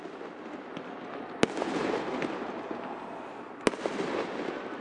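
Aerial firework shells bursting with three sharp bangs, about one and a half seconds in, near four seconds and again a second later, over a dense continuous noise.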